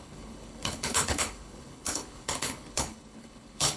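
Typing on a computer keyboard: about ten separate keystrokes, some in quick runs, as a short terminal command is typed. The last keystroke, near the end, is the loudest, as the command is entered.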